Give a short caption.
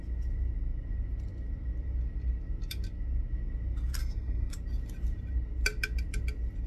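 Scattered light metallic clicks and clinks of small seatpost bolts, clamp pieces and an Allen key being handled.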